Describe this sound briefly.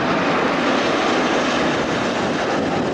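An Airbus A380 airliner landing.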